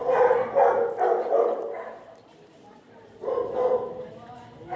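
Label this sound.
dog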